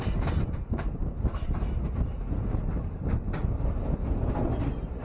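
Moving passenger train heard from beside its coach: a loud steady rumble of wheels on the track, with sharp clickety-clack strikes at uneven intervals as the wheels cross rail joints.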